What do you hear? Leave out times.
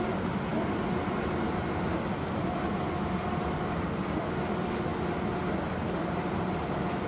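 Automatic cabinet-door spray painting machine running: a steady mechanical hum and rush of air.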